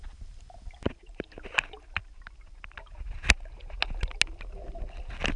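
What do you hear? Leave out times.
Water sloshing and gurgling around a camera held underwater, heard muffled through its housing as a steady low rumble with scattered sharp knocks.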